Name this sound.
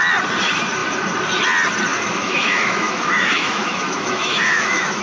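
bird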